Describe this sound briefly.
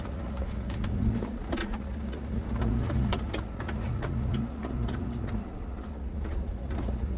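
2003 Land Rover Discovery 2's V8 engine running at low revs in the cabin as the truck crawls over rough ground, a steady low drone. Over it come frequent clicks and rattles as the body and loose contents jolt on the rocks.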